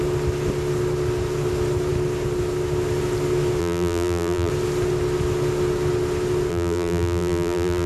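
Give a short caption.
Yamaha 40 hp two-stroke outboard motor running steadily with the boat under way, one constant, even drone.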